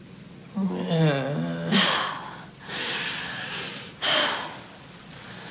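Heavy breathing during a kiss: a hummed moan about half a second in, then three breathy gasps.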